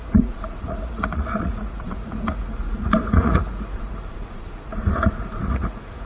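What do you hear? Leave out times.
Scattered knocks and clicks.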